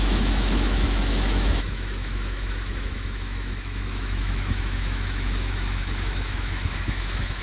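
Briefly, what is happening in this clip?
NJT multicrop thresher running steadily off a Swaraj 742 FE tractor while threshing chickpeas, a loud, even mechanical running noise.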